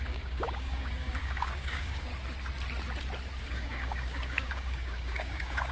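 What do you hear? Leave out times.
Fish splashing and thrashing in shallow, muddy pond water: many small irregular splashes and slaps over a steady low hum.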